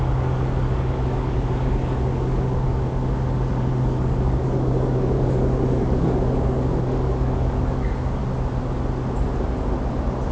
Jeanlouks spot - Daytime RAVeden
Helped some friends set up a rave, it was really fun! It brought back memories of what I would feel as a child building huts and campfires. Being surrounded by trees with the distant sound of the industrial zone and motorway was quite unusual too.
So basically this is a recording of us making constructions out of pallets and bamboo.
I made another recording from almost the same spot during the night.
Used a zoom H2n in 4ch mode and merged them with audacity
Occitanie, France métropolitaine, France, 25 October 2019